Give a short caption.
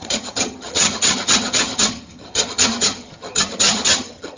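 A lemon being grated for its zest on a stainless steel box grater.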